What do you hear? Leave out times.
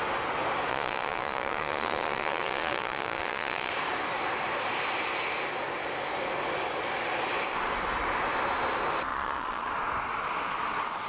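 Jet airliner engines running with a loud, steady rushing noise.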